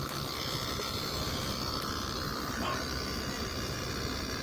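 Panasonic inverter air conditioner's outdoor unit running steadily, its compressor being run for a compression test and pumping the pressure above 500 while drawing about 2 amps. A couple of faint clicks come near the start.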